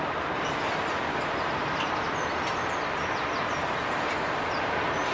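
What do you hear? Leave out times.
Steady din of vehicle traffic and machinery at a ferry port as cars and lorries drive off a roll-on/roll-off ferry.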